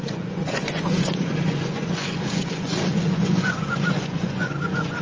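A steady low engine hum, with scattered clicks and a few short high chirps in the second half.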